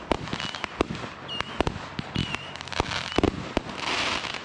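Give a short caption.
Aerial fireworks going off in rapid succession: many sharp bangs of bursting shells, with crackling stretches a few times.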